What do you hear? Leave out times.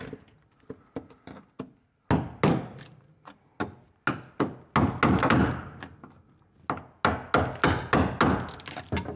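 Hammer striking a gasket scraper to chip Dynamat, a foil-backed tar sound deadener frozen brittle with dry ice, off a car's steel floor pan: clusters of sharp knocks and cracks.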